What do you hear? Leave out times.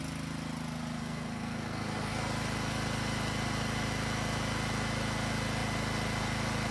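Small single-cylinder four-stroke generator engine (Krisbow KBP15, 1500 W) pull-started: a brief rising whir.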